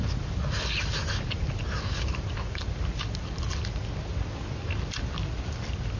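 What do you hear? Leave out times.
A person eating roast chicken with his hands: chewing and wet mouth smacks, with irregular sharp clicks as meat is bitten and pulled from the bone, over a steady low rumble.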